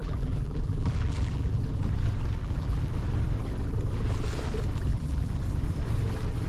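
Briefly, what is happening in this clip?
Steady low rumble of wind buffeting the microphone aboard a boat at sea.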